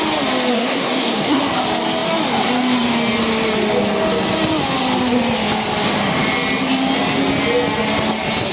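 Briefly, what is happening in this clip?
Racing kart engines on the track, several at once, their pitch repeatedly falling and climbing again as the karts slow into and accelerate out of the corners.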